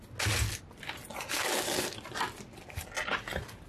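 Plastic wrapping being torn and crinkled off a paper pad. There are two main rustling bursts, about half a second in and around a second and a half to two seconds in, followed by smaller crinkles.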